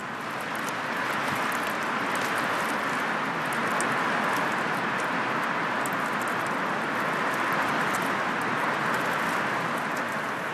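Steady rushing of a rain-and-wind storm heard through a window, with many small ticks running through it. A low rumble swells near the end.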